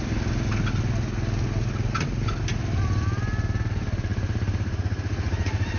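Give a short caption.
Small gasoline engines of go-kart-style track-ride cars running steadily, heard from onboard one of the cars: a loud, even low drone with no change in speed.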